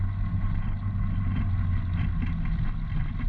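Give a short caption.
ATV engine running at a steady cruising speed while the quad travels along a gravel road, its pitch shifting slightly now and then.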